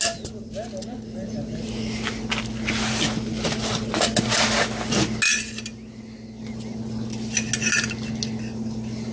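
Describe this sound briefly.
Pliers snipping and clinking against the metal inflator canister of a deployed car side airbag as it is taken apart: many sharp clicks and clinks at irregular intervals.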